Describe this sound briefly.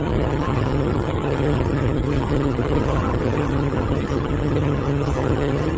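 Steady running noise of a river ferry under way: its engine drone mixed with water rushing past the hull.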